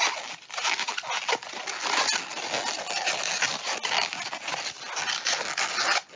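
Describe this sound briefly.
An inflated 260Q latex modelling balloon being squeezed and worked between the hands.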